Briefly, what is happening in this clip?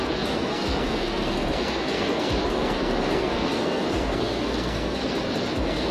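Surf and wind rushing over the microphone.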